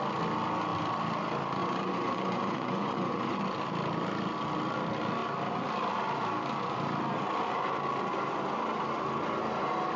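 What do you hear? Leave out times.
Oreck Orbiter orbital floor machine running steadily, its bonnet pad scrubbing over carpet with a constant motor hum.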